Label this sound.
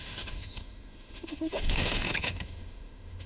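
red squirrel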